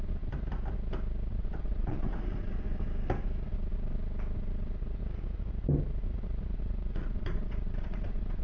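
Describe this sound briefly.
Scattered light clicks and knocks of hands handling a PlayStation 4's casing, its metal hard-drive bracket and a screwdriver, over a steady low hum.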